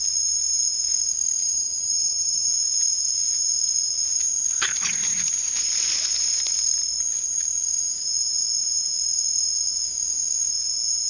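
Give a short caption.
Night chorus of crickets trilling steadily in two high pitches, one held and one pulsing on and off.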